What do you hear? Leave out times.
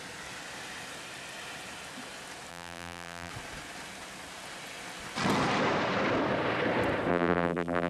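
Steady rain splattering on wet pavement.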